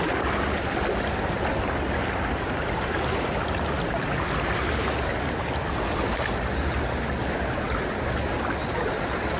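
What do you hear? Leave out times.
Creek water rushing steadily over a shallow riffle.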